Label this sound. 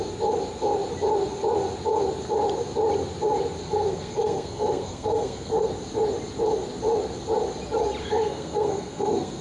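howler monkey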